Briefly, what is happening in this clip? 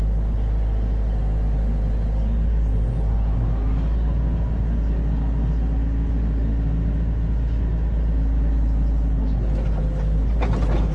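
Excavator's diesel engine running steadily under load, with scattered knocks and clanks.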